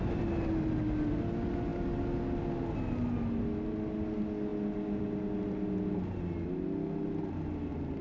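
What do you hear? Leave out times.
Turbocharged 2022 Ski-Doo Mach Z snowmobile at full throttle on a top-speed run, its engine nearly buried under heavy wind rush.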